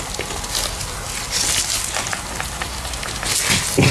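Light clicks and knocks of small steel fuel-injector parts being fitted together by gloved hands: one faint click about a third of half a second in, then a short cluster of clicks and taps starting about three and a half seconds in, the loudest near the start of that cluster.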